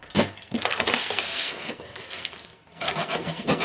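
Cardboard and packing paper rustling and crumpling as boxes are handled, then packing tape being torn off a cardboard box near the end.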